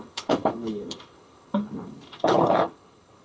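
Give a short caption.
Scattered clicks and knocks from a fishing reel and tackle being handled.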